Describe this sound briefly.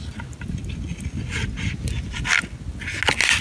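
A large knife slicing red potatoes on a wooden cutting board, the blade knocking sharply on the board a few times, with a campfire crackling.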